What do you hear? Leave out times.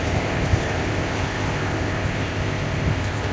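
Norfolk Southern freight train's autorack cars rolling past, a steady low rumble of steel wheels on rail.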